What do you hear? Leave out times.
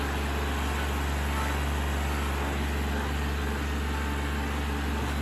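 Kubota L3901 compact tractor's three-cylinder diesel engine running steadily with a deep, even hum while the front loader is worked.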